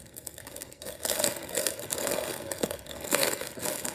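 Crinkly plastic packaging rustling and crinkling as it is handled, starting about a second in.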